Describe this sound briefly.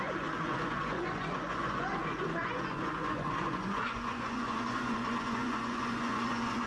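Electric countertop blender running, blending peaches, ice, champagne and condensed milk into a cocktail.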